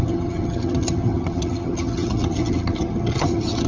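Baseball cards faintly scraping and sliding against each other as a stack is shuffled by hand, with small clicks and one sharper click about three and a half seconds in, over a steady low hum.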